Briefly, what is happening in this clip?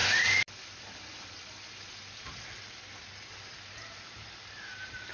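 Cabbage and onion sizzling in oil in a frying pan, stirred with a wooden spoon, as the cabbage is sautéed down to shrink its volume.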